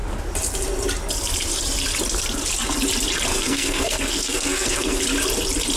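Kitchen tap turned on about half a second in, then water running steadily into the sink and splashing over a cleaned John Dory held under the stream. A low hum sits beneath the water from about two seconds in.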